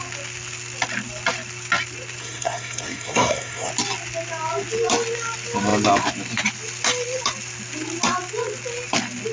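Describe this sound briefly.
Metal spatula scraping and clicking against a wok while vegetables are stirred through a thick sauce, over a faint steady sizzle.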